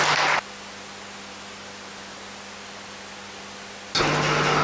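Low steady electrical hum from the hall's microphone and sound system in a pause between words. A short burst of broad noise opens it, then the sound drops almost to nothing for about three and a half seconds before the hum and room noise come back suddenly.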